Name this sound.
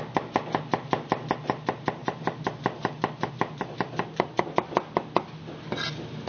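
knife chopping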